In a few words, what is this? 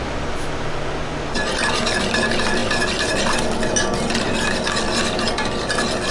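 whisk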